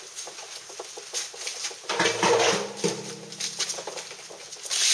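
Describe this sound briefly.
Irregular clatter and knocks of clay flowerpots being handled and set onto a flatbed hand cart, with the cart rattling as it is pulled over paving.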